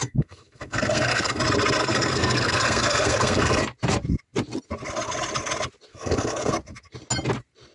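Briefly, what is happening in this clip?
Hand hacksaw sawing through a block of wood held in a bench vise, heard as spells of scraping strokes that break off abruptly between them.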